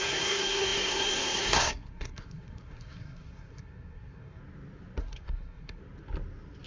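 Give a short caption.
Cordless drill-driver driving screws into a compressor's casing.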